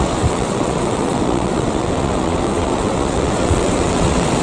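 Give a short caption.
Steady rush of wind on the microphone over the low rumble of a Class 43 HST diesel power car approaching at low speed.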